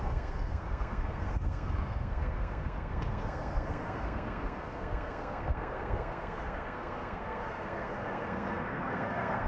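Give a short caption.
Boeing 767-300 freighter's twin turbofan engines on final approach, growing louder as the aircraft nears.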